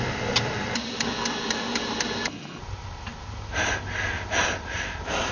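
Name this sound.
clock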